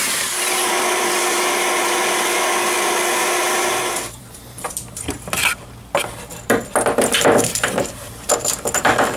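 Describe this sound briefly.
Power drill boring a cable hole through a table top.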